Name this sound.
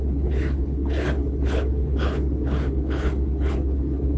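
marker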